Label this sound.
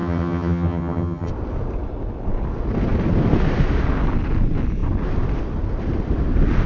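wind noise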